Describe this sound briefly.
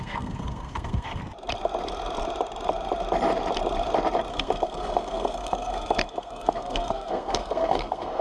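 Mountain bike rolling slowly down a dirt trail: tyres crunching over dirt and loose stones, with the bike rattling and knocking over the bumps throughout.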